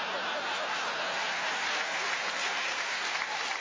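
Studio audience applauding: a steady, dense clatter of many hands.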